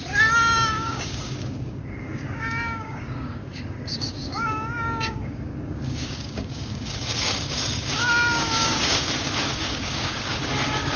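A hungry black-and-white stray cat meowing for food: about five short meows a couple of seconds apart, each rising slightly and falling, over a steady low background hum.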